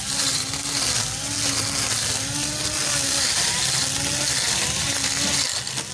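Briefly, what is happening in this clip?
Cordless electric grass trimmer with a metal cutting blade, running under load as it is swept through grass.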